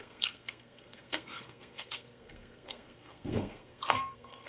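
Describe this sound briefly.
Close-miked chewing of crispy fried chicken wing, with scattered crunches, bites and wet mouth clicks.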